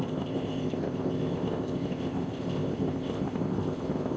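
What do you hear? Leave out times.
Steady rush of wind buffeting the microphone on a moving motorcycle, with the bike's running and road noise blended in underneath.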